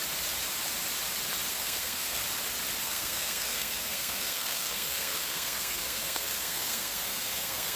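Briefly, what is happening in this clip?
Small spring-fed waterfall trickling down a rock face into a shallow pool and stream.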